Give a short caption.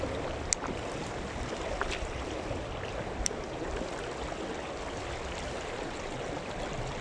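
Steady rush of flowing water.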